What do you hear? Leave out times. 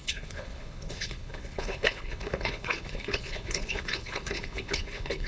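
Close-miked eating: slurping hot pot noodles and wet chewing of skewered fried balls, with a dense stream of small mouth clicks and smacks and a few dull low bumps.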